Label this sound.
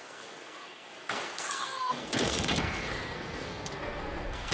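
scooter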